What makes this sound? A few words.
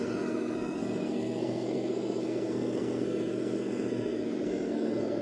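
engine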